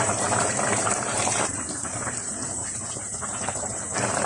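Beef caldereta sauce boiling in a wide frying pan, a dense crackling bubbling that eases a little under two seconds in.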